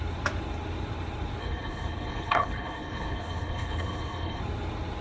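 Metal hand tool working at a truck's wheel hub: a faint click about half a second in, then one sharp, ringing metallic clink about two and a half seconds in. A steady low hum runs underneath.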